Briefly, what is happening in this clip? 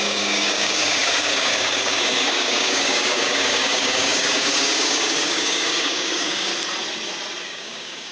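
Police helicopter taking off and climbing overhead: steady rotor and turbine noise with an even low rotor beat.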